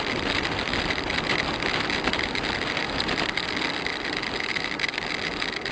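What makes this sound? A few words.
wind noise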